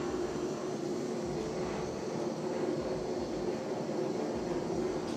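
Handheld gas blowtorch on a disposable cartridge burning steadily, a constant rushing hiss with a low hum under it, used to heat the de-rusted brake caliper parts before painting.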